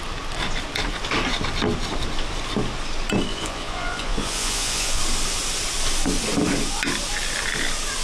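A knife cutting through a toasted-bread sandwich: crunching of the toasted crust and sharp clicks and scrapes of the blade against the plate. A steady hiss comes in about four seconds in.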